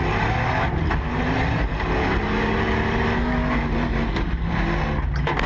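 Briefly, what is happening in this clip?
Jeep Grand Cherokee engine revving up and down hard as the truck races over sand, heard from inside the cab.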